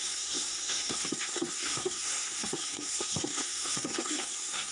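Sliced onions sizzling in hot oil in a large aluminium pot, stirred with a spoon that scrapes the pot in repeated short strokes over a steady frying hiss.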